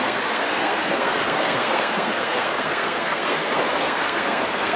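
A small muddy stream rushing steadily over shallow rapids and around submerged branches.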